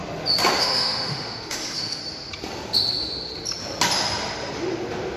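Badminton rally: rackets striking the shuttlecock four times, about once a second, each hit echoing in a large hall, with shoes squeaking on the court floor between shots.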